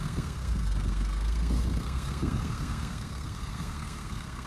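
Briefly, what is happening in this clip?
Diesel engine of a light dump truck running as it manoeuvres, swelling louder several times as it is revved, with other heavy diesel machinery running alongside.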